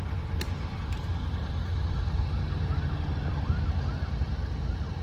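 A golf club striking the ball on a full swing from the fairway: one sharp crack about half a second in, over a steady low rumble. From about two and a half seconds in, a run of short rising-and-falling chirps.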